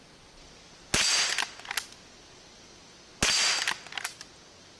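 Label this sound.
rifle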